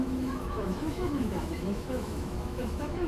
Soundscapes > Urban
Announcement to passengers that sitting on the floor on the train is not permitted. This is the light urban train system in Guadalajara, México.
soundscape, urban, Announcement, field-recording, train, Guadalajara